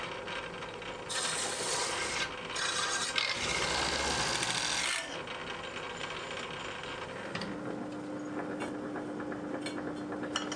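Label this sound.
lathe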